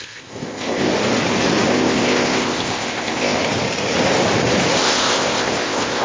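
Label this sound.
tarp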